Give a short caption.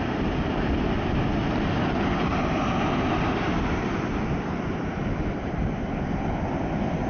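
Atlantic surf breaking and washing up the beach, with wind buffeting the microphone.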